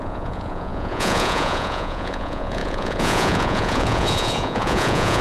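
Loud, rough rumble and hiss of road and wind noise from a car driving on a highway, picked up by a dash cam. The hiss gets brighter about a second in and stays steady.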